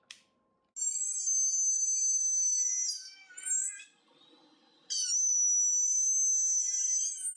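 Dental lab micromotor handpiece with a small drill bit running at a steady high-pitched whine, spinning down with a falling pitch about two and a half seconds in, then whining again for about two and a half seconds. A short click comes just before the first run.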